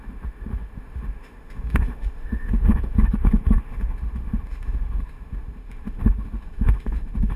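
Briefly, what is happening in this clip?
Bicycle jolting and rattling over an uneven road surface.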